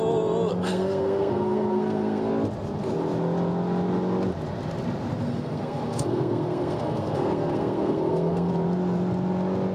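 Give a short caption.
Volkswagen Golf R Mk7's big-turbo four-cylinder engine heard from inside the cabin under hard acceleration, its pitch rising through each gear.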